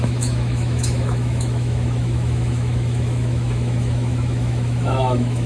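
Steady low machine hum at an even level, with a few faint ticks in the first two seconds and a brief mumbled voice about five seconds in.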